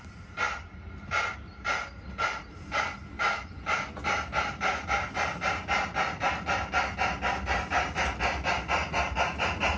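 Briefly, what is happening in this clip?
Sound unit in a battery-powered, radio-controlled 32 mm gauge model of the Ffestiniog 0-4-0 'Prince' playing steam exhaust chuffs as the loco pulls away from a stand. The chuffs start slow and quicken steadily into a rapid beat.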